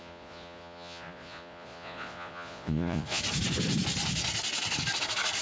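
Sandpaper rubbed rapidly back and forth by hand over a wooden axe handle. It starts about two and a half seconds in, just after a low thump; before that there is only faint background sound.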